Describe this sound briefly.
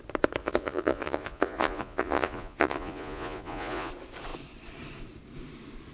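Long fingernails scratching, rubbing and tapping on a corrugated cardboard box: a dense, crackly stream of fine scratches.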